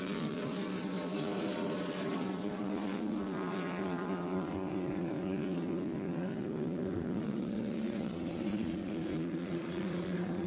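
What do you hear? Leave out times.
Racing car engines running hard at high revs, several at once, their pitch rising and falling as the throttle changes.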